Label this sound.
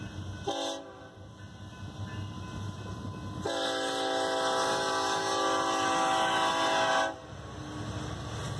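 freight train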